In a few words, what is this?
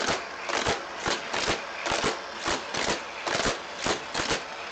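toy car track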